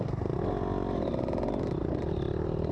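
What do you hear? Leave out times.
Kawasaki KX125 two-stroke dirt bike engine ridden hard off-road, revving up and dropping back over and over as the throttle opens and closes, heard close from the rider's helmet.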